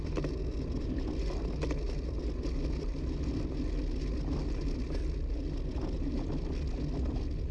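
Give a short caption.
Steady wind rush on a bicycle-mounted camera's microphone at riding speed, mixed with the rolling of road-bike tyres on rough asphalt.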